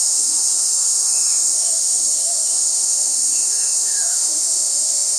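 Insect chorus: a steady, high-pitched drone that does not let up, with faint wavering calls and short chirps of birds behind it.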